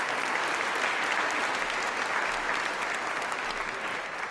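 A large auditorium audience applauding, the clapping slowly dying away toward the end.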